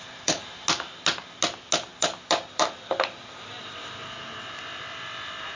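Ball-peen hammer striking the metal fastener on the joint of a flat sawmill drive belt: eight sharp, ringing blows at about three a second, quickening slightly, then two lighter taps.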